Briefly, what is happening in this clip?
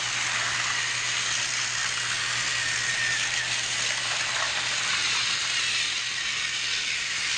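Battery-powered TrackMaster toy train running on plastic track: a steady mechanical rattle with a high whir from its small motor.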